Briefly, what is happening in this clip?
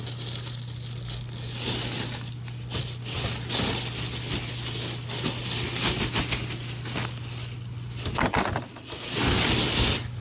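Scattered clicks and rattles of small hard objects being handled.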